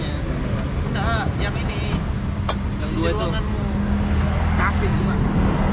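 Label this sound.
traffic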